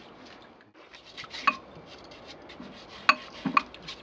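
Washing up in a stainless steel sink: a dish brush scrubbing a pot, with ringing metal clinks of the pot against the sink, one a little before two seconds in and two more near the end. The sound cuts off suddenly just before the end.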